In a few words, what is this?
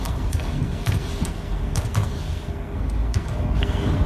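computer keyboard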